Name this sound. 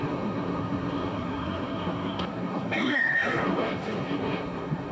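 cat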